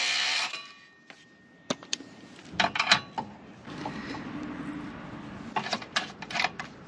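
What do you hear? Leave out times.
Hand-tool work fitting a car's brake duct: scattered clicks, knocks and scrapes of metal and plastic parts.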